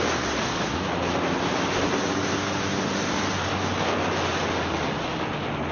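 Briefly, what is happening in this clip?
Heavy wind rushing over the microphone of a moving motorcycle, with the engine running steadily underneath.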